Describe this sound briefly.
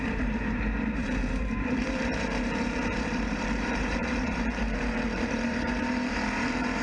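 Asphalt modified race car's engine running hard lap after lap, heard onboard. Its pitch sags and climbs again at intervals as the car goes through the corners, over a steady low rumble.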